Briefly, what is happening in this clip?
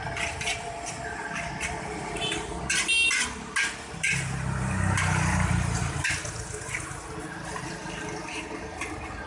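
Stir-frying noodles in a wok: a metal spatula scrapes and clanks against the wok.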